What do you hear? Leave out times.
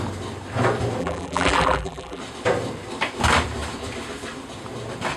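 Clothes dryer door opening and towels being pulled out into a plastic laundry basket: a series of sharp clicks and clunks.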